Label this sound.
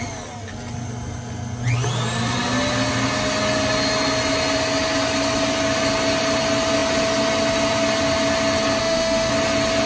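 stand mixer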